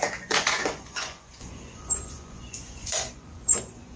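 A few scattered light clicks and taps of hands working at a lawn mower's plastic fuel filler and cap, the loudest about three seconds in.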